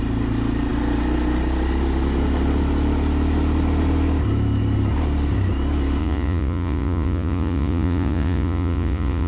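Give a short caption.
Kawasaki KLX230R dirt bike's single-cylinder four-stroke engine running while ridden.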